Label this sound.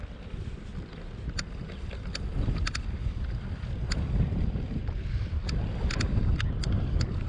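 wind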